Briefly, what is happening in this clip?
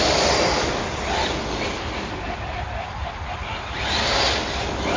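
A TLR Typhon 3S RC buggy's electric motor whining up and down in several bursts as it accelerates and slows, with tyre noise on gravel and leaves. A steady low rumble runs underneath.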